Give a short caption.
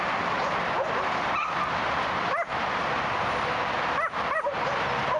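Dogs barking and yipping almost without pause, with many barks overlapping and short high yelps that rise in pitch.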